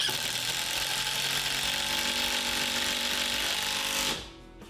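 Makita 18V brushless cordless impact driver driving a lag screw into a block of wood, starting sharply and running steadily under load for about four seconds before stopping.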